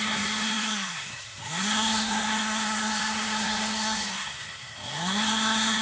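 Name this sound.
chainsaw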